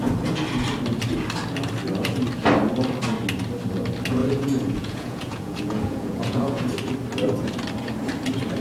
Bibliothek, NAWI Salzburg, Austria - Bibliothek
Bibliothek NAWI Studenten arbeiten an Computern